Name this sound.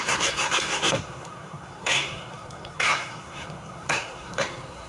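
hand saw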